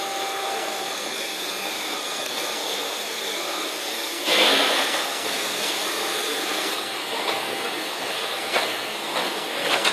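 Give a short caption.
Stone-working machinery running steadily with a constant whine, with scattered clicks and knocks.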